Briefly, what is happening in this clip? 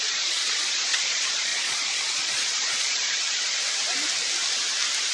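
Steady hiss of rain falling on wet pavement and vegetation, with scattered faint drop ticks and a few soft low thumps.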